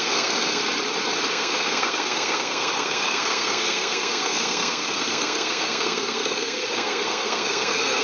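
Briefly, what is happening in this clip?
Large industrial wood chipper running steadily under load: a continuous engine drone mixed with the noise of spiked rollers shredding logs into chips.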